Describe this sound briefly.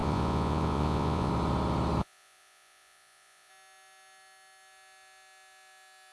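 Air compressor running loud.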